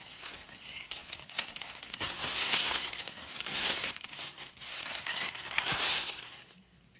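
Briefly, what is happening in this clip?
Plastic carrier bags and food packaging crinkling and rustling as a takeout order is unpacked by hand.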